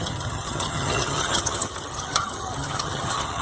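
Spices sizzling faintly in hot oil in a small kadai: a tempering of cumin, green paste, turmeric and red chilli powder frying. A few light clicks come through the sizzle.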